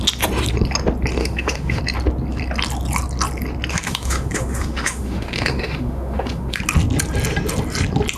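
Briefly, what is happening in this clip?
Close-miked eating sounds: chewing of a cheese-dipped kielbasa sausage.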